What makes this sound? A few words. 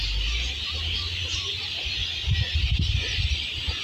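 birds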